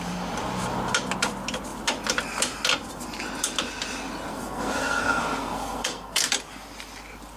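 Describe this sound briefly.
Irregular sharp metal clinks and taps as the steel bolts, spanner and mounting plate of an MGB's rear leaf-spring mount are worked loose and slid off under the axle, with a low rustle of handling between them.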